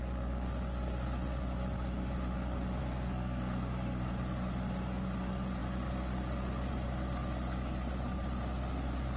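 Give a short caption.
Heavy diesel road-paving machinery running steadily with a deep engine hum, and a backup alarm beeping repeatedly over it.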